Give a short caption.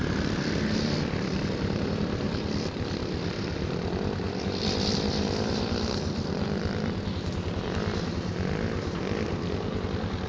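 Several quad bike and dirt bike engines running as the machines ride past.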